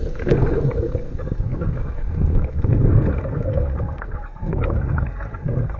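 Underwater water noise picked up by a camera in its housing: rushing and bubbling that comes in uneven surges as the camera moves through the water.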